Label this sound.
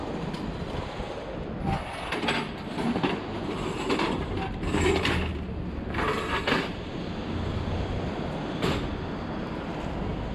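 metal barrier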